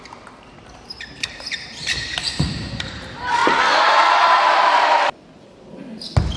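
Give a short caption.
Table tennis rallies.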